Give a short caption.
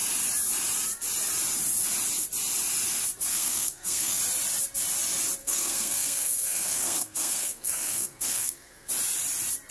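Gravity-feed compressed-air paint spray gun hissing as it sprays paint onto a steel frame. The hiss breaks off for a moment many times throughout.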